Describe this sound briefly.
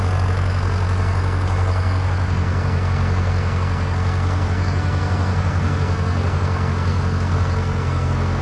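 IHC 844-S tractor's diesel engine running steadily at an even speed.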